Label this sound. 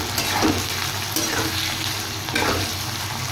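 frying onions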